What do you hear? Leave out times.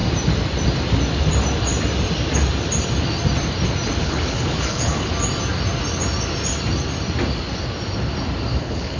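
Tobu 70090 series electric commuter train rolling past onto a siding, a steady rumble of wheels on the rails. Short high squeaks are dotted all through it.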